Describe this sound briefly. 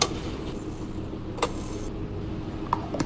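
Whole spices such as fennel seeds, coriander seeds, cardamom pods and cloves tipped from a plate into a steel grinder jar: a handful of sharp clicks and rattles.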